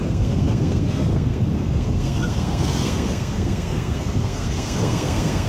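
Wind buffeting the microphone over the wash of choppy sea water, with a brighter hiss of water from about halfway through.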